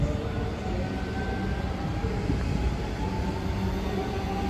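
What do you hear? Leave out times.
Red regional electric multiple-unit train pulling away, its traction motors giving a slowly rising whine over a steady low running hum.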